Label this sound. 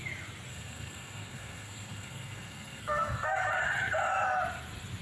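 rooster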